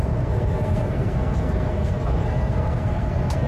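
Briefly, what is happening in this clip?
Cabin noise of a high-speed bullet train running at speed: a steady low rumble and rush from inside the passenger car, with a constant hum over it and a couple of faint ticks.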